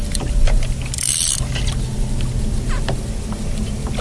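Water lapping and small knocks against a plastic kayak hull while a redfish is played on rod and reel, with a short burst of hiss about a second in.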